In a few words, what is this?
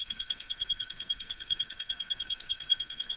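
watch movement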